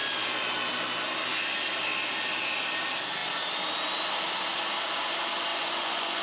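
Portable jobsite table saw running and ripping a board lengthwise: a steady, even saw noise with a high motor whine.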